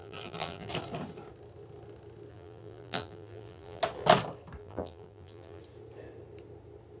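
Beyblade spinning tops clacking against each other and rattling on the plastic stadium floor, then a few separate sharp clacks about two and a half to four and a half seconds in as the tops come to rest and are handled.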